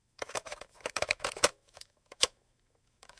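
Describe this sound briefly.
A cassette tape and its plastic case being handled: irregular clusters of sharp plastic clicks and clacks.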